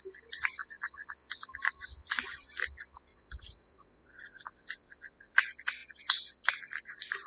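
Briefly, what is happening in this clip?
A cat eating wet cat food.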